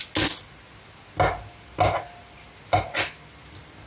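Small sharp clicks of steel tweezers and tiny brass lock pins tapping against a wooden pin tray as a lock cylinder is taken apart. About six quick ticks, a couple of them followed by a brief faint metallic ring.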